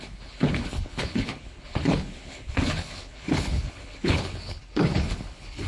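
Footsteps going down steps, a sharp step thump about every 0.7 seconds, in a small stone passage.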